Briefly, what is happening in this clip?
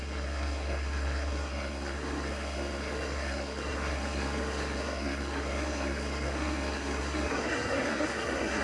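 Electromagnetic sound installation of analog tone generators and vibrating electromagnet kits: a loud, steady low hum under a hissing wash of noise.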